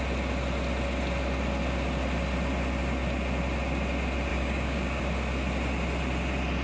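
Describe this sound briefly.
Ready-mix concrete mixer truck's diesel engine revving up, holding a steady raised speed while the drum turns to discharge concrete down the chute, with a faint steady whine.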